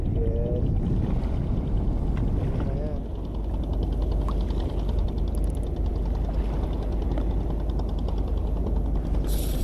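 Wind buffeting the microphone over choppy sea water, a loud steady rumble. A spinning reel being cranked ticks faintly and quickly through the second half.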